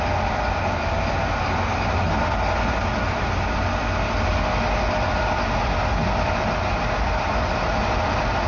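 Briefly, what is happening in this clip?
EP07 electric locomotive moving with its train during shunting.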